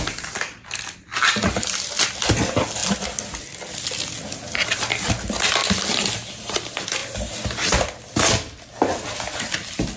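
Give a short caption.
Crinkling and rustling of packaging as items are handled and lifted out of a cardboard box: plastic sweetener pouches and bubble-wrapped bottles, with scattered knocks against the box.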